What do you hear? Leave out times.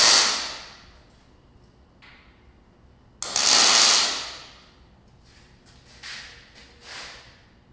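MIG welder laying tack welds on a square steel tube post.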